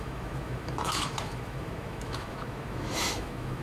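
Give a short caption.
Plastic LEGO pieces clicking and clattering as they are handled and pressed together.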